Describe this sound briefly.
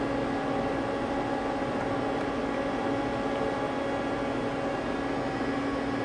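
Steady hum and fan-like whirr of a powered-up Mazak CNC lathe idling, not cutting, with a few constant tones over an even hiss.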